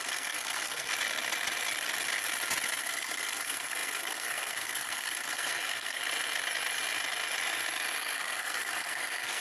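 Lenoxx Pratic Red mini food processor running continuously, its motor whirring and blades chopping calabresa sausage and onion in the plastic bowl. A loud, steady sound with food rattling against the bowl.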